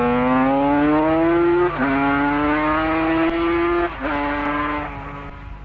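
Racing sidecar outfit's engine accelerating hard, its pitch climbing steadily with two gear changes, then fading as it moves away.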